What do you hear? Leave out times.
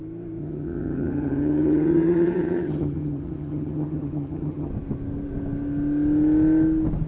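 Honda CB750 Seven Fifty's air-cooled, carburetted inline-four, on a stock exhaust run without mufflers, pulling up through the gears. The pitch climbs with the throttle and drops sharply at each upshift.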